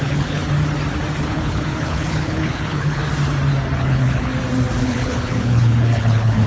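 Street traffic ambience: a motor vehicle's engine hum over a steady wash of road noise, the hum slowly dropping in pitch.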